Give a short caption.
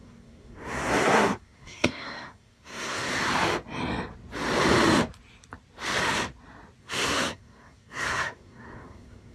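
A person blowing in short puffs of breath by mouth across wet poured acrylic paint, about fourteen hissing puffs of uneven length with quiet gaps between, pushing the paint to form a crashing wave's edge.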